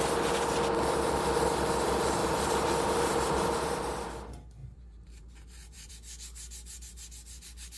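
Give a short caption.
A small power tool runs with a steady whine.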